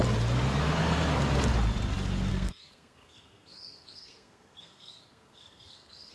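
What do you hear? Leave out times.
Off-road buggy engine running under load as it drives through muddy water, its pitch wavering.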